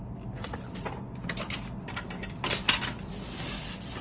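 Paper sheets being handled and swapped: scattered rustles and light taps, a sharp knock about three seconds in, then a soft sliding hiss lasting about a second.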